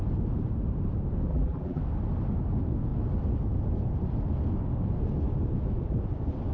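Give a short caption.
Steady road and wind noise of a car driving at speed on a paved road, a low even noise without breaks.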